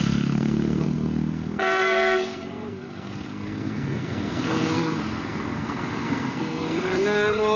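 Roadside traffic noise: engine rumble with one short vehicle horn blast about one and a half seconds in, then a vehicle passing around the middle.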